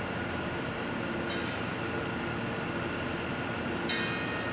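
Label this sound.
bell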